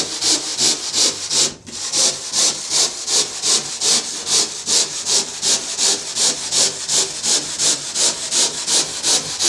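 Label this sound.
handsaw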